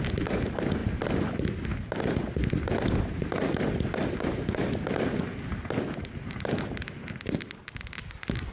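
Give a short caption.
Fireworks display.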